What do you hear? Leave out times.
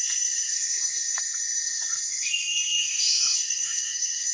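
A steady, high-pitched chorus of insects in riverside jungle.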